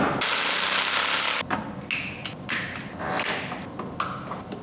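A hand ratchet wrench spun quickly for about a second after a sharp click, tightening the underhood fuse box's bolts, followed by scattered small clicks and taps as wiring connectors are plugged in under the box.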